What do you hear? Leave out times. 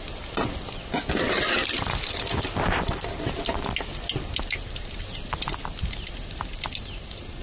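Hot frying oil crackling and dripping as fried rohu fish pieces drain on a slotted spoon over the wok, with many sharp pops.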